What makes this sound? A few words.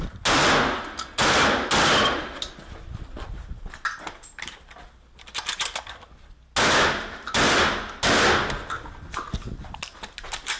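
shotgun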